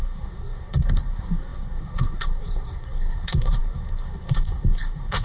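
Computer mouse clicking: about ten short clicks, several in quick double-click pairs, over a faint low steady hum.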